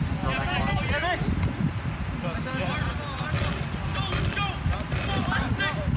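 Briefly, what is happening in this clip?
Indistinct shouts and chatter from players and spectators at an outdoor soccer game, with a few sharp clicks or knocks scattered through it and a steady low rumble underneath.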